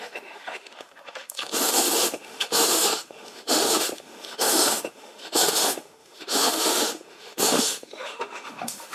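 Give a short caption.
A person slurping instant ramen noodles.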